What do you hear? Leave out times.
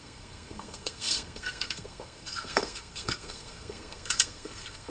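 Light clicks, taps and short scrapes of chrome-finished car side fender trim pieces being picked up, moved and set down on a tabletop by hand, a dozen or so small handling noises spread irregularly.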